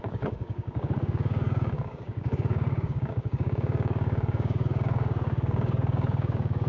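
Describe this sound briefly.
Small motorcycle engine running steadily, a loud, low, fast-pulsing hum.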